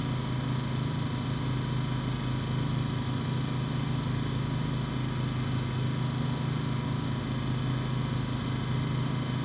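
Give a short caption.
A steady engine hum, a motor idling without let-up: a low drone with a few thin, steady whine tones above it.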